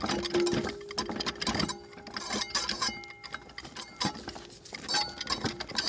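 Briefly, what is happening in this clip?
A TH350 transmission's drum assembly being wiggled and turned to line up its clutch plates: quick, irregular metallic clicking and rattling of plates and splines, with short ringing tones here and there.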